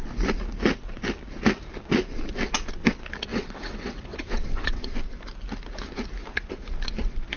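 A person chewing a crunchy Chips Ahoy Chunky chocolate chip cookie close to the microphone: a faint, irregular string of crunches, a little louder about four seconds in.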